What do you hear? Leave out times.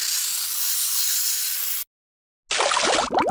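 yoose Harvester electric shaver cutting through plush fur.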